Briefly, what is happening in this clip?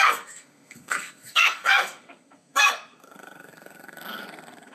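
Border terrier puppy barking at a toy ball in play, in quick runs of short barks with brief pauses between runs.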